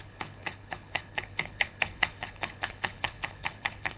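Kitchen knife rapidly chopping garlic on a wooden cutting board, about five even strokes a second, mincing it finely.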